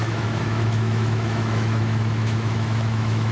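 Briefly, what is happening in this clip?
Diesel engines of an asphalt paver and the tipper truck feeding it, running steadily with a constant low hum.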